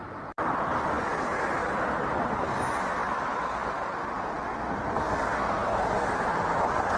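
Jet engines of a four-engine Airbus A340 at take-off thrust during its take-off roll: a steady, loud engine noise that breaks off for an instant about half a second in and then comes back louder.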